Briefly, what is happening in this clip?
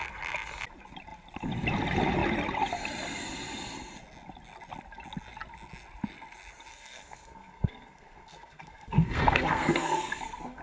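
Scuba regulator breathing underwater: exhaled bubbles gurgling out in three loud bursts, with a low bubbling in between.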